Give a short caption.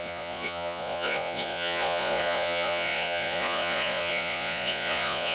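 Vegetables frying and sizzling in a pressure cooker, stirred with a steel ladle.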